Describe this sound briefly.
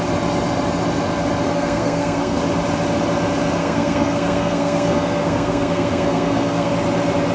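John Deere 9500 combine harvester running steadily while cutting wheat: a constant engine and machinery drone with a steady-pitched hum that does not change.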